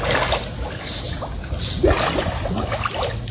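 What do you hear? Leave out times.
Bubbles from scuba divers exhaling through their regulators, heard under the water as irregular short bubbling bursts over a low steady hum.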